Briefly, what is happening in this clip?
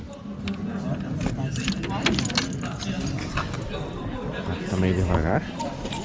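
A bunch of keys jangling.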